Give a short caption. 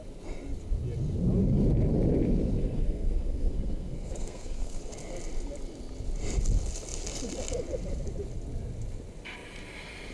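Wind rushing over a body-worn camera's microphone in repeated swells as a rope jumper swings back and forth on the rope after the jump, loudest each time the swing passes through its lowest point.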